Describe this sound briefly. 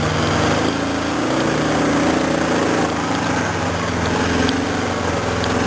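Club Car XRT1550 side-by-side's engine pulling under load up a grassy hill, its pitch rising and falling with the throttle.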